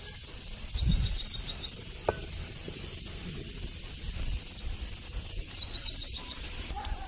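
Small twig and palm-leaf fire crackling lightly in a clay chulha, with one sharp metal clink about two seconds in as a steel kadhai is set on it. A bird calls three times, each a quick run of about eight high notes, and low rumbles come near the start and the end.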